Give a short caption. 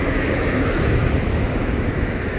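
A car passing on the road.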